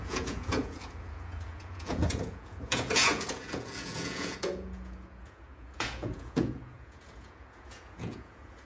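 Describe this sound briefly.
Metal parts and tools knocking, clattering and scraping inside an opened Viessmann Vitodens 100 gas combi boiler as it is taken apart.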